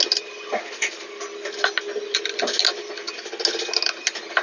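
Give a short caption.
A cloth rubbing cooking oil into a deodar-wood cutting board on a stone countertop, with scattered light clicks and knocks as the board is handled.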